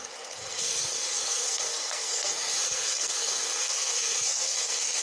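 Ginger-garlic paste sizzling in hot oil in a nonstick kadai, the sizzle swelling about a second in and then holding steady, with a few light clicks of the steel spoon against the pan.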